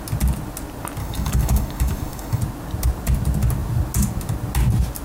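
Computer keyboard typing: faint, irregular keystrokes, with a few sharper key presses past the middle.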